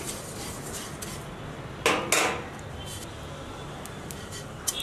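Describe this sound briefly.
Metal cooking utensil stirring and scraping in a cooking pot: frequent light clinks with a handful of louder clanks.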